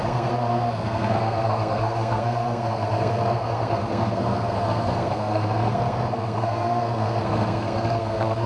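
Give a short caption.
DJI Phantom quadcopter's motors and propellers buzzing steadily as it hovers, a constant drone with a slightly wavering pitch.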